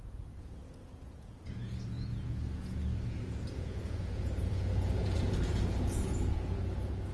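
A truck driving past on the street, a low engine and road rumble that swells from about one and a half seconds in, peaks past the middle, and begins to fade near the end.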